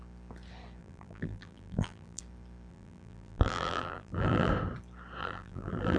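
A person's quiet breathing, about four soft breaths in the second half, after two or three faint clicks.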